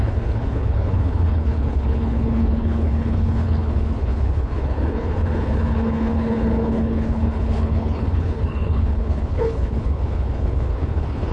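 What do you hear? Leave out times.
VIA Rail Siemens Charger (SCV-42) diesel locomotive running with a Venture trainset: a steady low drone with held humming tones.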